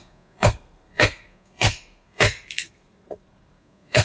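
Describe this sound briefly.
A hand tool striking wood again and again.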